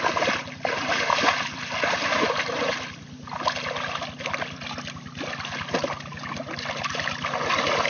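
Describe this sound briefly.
Hands splashing and sloshing through shallow muddy water, in bursts with short pauses.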